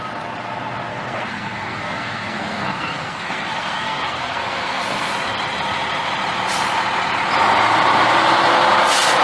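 Diesel engine of a fire engine (a 2014 KME Predator pumper) pulling up, growing louder as it nears. Two short air-brake hisses, about six and a half and nine seconds in, the second louder.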